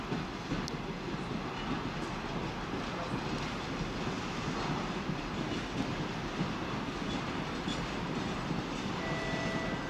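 Container flatcars of a freight train rolling past with a steady rumble and light clatter. Near the end it grows louder and a steady hum joins in as the train's twin-section 2M62U diesel pusher locomotive comes up.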